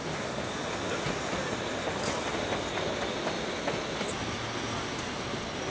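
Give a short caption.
Narrow-gauge steam train carriages rolling past close by, their wheels clicking over rail joints with a faint squeal of wheel on rail.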